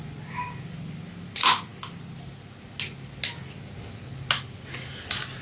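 Sharp plastic clicks from an Audio-Technica ATH-M40x headphone being folded and adjusted by hand: its hinges and stepped headband slider snap into place. About six clicks, the loudest about one and a half seconds in.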